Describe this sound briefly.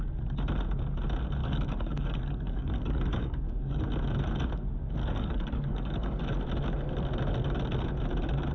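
Off-road race buggy heard from on board at speed: its engine runs hard under the wind and dirt noise.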